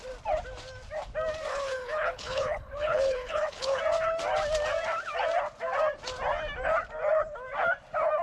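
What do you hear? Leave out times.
A pack of beagles baying and howling without a break, running a rabbit's scent trail.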